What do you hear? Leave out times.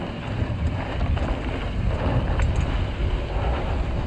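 Mountain bike riding down a dirt flow trail at speed.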